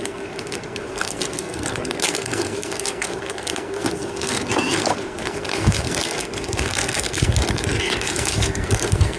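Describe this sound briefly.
Thin clear plastic packaging crinkling and rustling as a blade cuts open and the hands pull apart the sleeve holding hot-glue sticks, with many short irregular crackles.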